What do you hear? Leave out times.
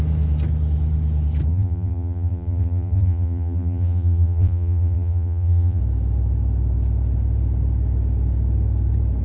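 Truck engine breathing through an 8-inch Cherry Bomb glasspack muffler, heard from inside the cab while driving.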